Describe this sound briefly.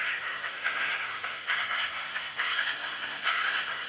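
OO gauge model steam locomotive and wagon running over Peco points and double slips, its wheels and motor making a rattling scrape that comes and goes in short surges.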